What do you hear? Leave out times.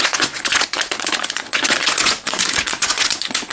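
Clear plastic bag crinkling and rustling continuously as hands work an LCD controller board out of it.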